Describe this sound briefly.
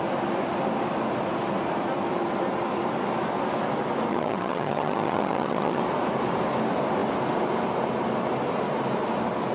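Rice mill machinery running steadily, with rice grain streaming over belts and pouring through the chutes: a continuous, even machine noise with a rushing hiss.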